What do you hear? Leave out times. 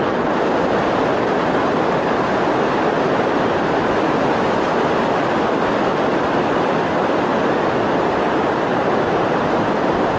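Ocean surf on a sandy beach: a steady, even rushing noise with no separate wave crashes standing out.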